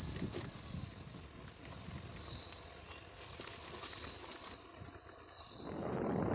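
A loud, steady high-pitched drone of cicadas in the roadside forest, with slight regular swells, over the low rumble of the moving vehicle and wind on the microphone. The insect drone stops near the end as the low rumble grows louder.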